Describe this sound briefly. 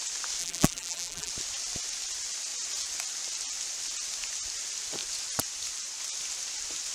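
Pouring rain, a steady hiss with scattered sharp clicks of close drops.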